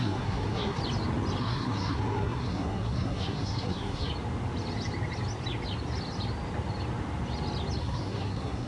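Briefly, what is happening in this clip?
Small birds chirping with many short, high chip notes, over a faint high note that repeats at an even pace. A steady low rumble runs underneath.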